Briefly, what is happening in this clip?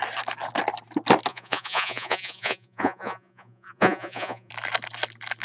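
Foil trading-card pack wrappers crinkled and torn open by hand: runs of crackling, rustling rips.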